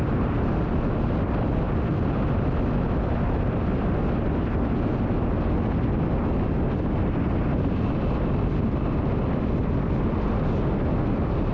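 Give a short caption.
Yamaha motorcycle cruising at expressway speed, its engine and tyre noise under steady wind rushing over the action camera's microphone.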